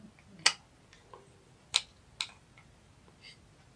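Sharp plastic clicks and taps from an opened USB computer mouse being handled as its cable is fitted back into place. There are four louder clicks in the first two and a half seconds, then a few fainter ones.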